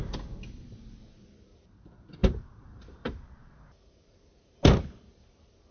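A car engine running and dying away as the ignition key is turned off, with a couple of clicks from the key. Then three car-door thunks follow, the last and loudest a slam about four and a half seconds in.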